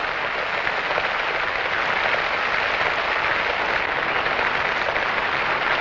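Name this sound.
rain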